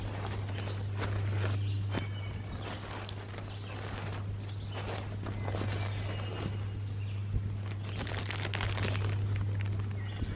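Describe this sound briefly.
Footsteps crunching and rustling through dry leaf litter on a forest floor, irregular steps throughout. A steady low hum runs beneath them.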